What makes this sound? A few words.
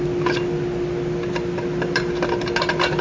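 metal tools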